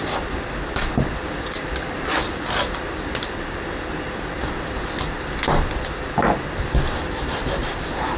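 Hands laying and rubbing down green painter's masking tape around a sheet of card stock on a wooden board: soft rustling and scraping with a few sharp taps, the sharpest about five seconds in. The tape is being pressed down to seal its edges so paint won't seep underneath.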